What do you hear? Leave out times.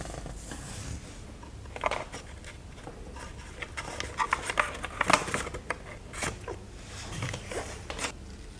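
Close-miked handling of paper stickers and a journal page: scattered crinkles, taps and rustles.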